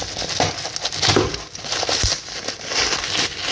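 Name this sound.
plastic packaging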